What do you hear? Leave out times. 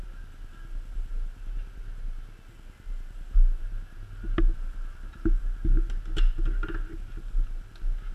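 Hands handling a cardboard-and-plastic retail box.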